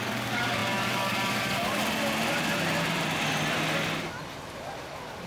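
A motor engine running loud and close, steady, then cutting off suddenly about three-quarters of the way through, with people talking in the background.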